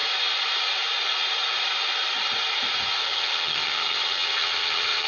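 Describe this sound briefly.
Steady radio static from a spirit box sweeping through stations.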